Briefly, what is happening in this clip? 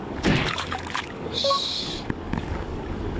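Wind buffeting the action camera's microphone over water lapping at the reef rocks.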